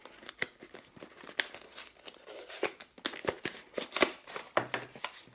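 A small cardboard product box being opened and handled by hand: a run of irregular crinkling, scraping and small clicks from the card and its packaging, with a few sharper snaps.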